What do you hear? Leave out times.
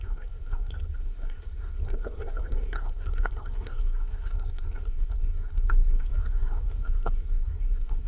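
Sound picked up by an underwater camera in a lake.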